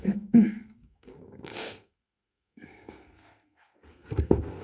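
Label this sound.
cough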